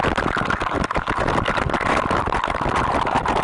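A handheld electric tool's motor running continuously with a rough, steady noise, as during drilling work on a tiled wall.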